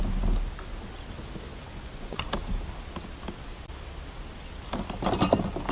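Fishing gear being handled: scattered light knocks and clicks, then a quick run of sharp metallic clinks near the end.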